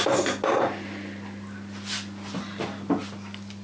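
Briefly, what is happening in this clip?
Kitchen utensils clanking against a stainless-steel mixing bowl.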